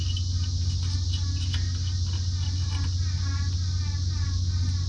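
Steady high drone of cicadas over a low constant hum, with one sharp click about four and a half seconds in.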